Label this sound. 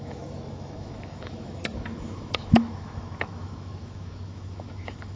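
wire fence gate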